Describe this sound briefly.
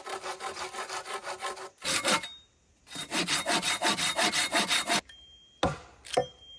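Hand saw cutting through wood in three bouts of quick, even strokes, with a series of sharp wooden knocks between and after the bouts.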